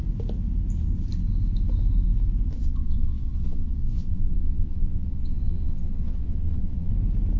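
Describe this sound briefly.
Low, steady rumble of wind, heard muffled as if through thick walls, swelling and easing slowly, with scattered sharp clicks over it.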